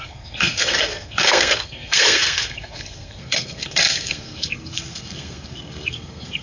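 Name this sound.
knocks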